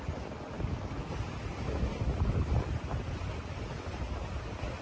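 Water rushing along the hull of a Melges 24 sailboat sailing fast downwind, mixed with wind buffeting the microphone. It is louder for a moment about two seconds in.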